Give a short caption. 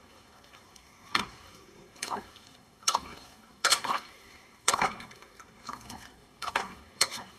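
A spatula stirring a thick, wet mix of cabbage, potatoes and beef in a large skillet.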